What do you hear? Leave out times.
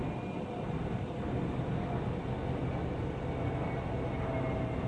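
Heavy diesel truck engine running steadily.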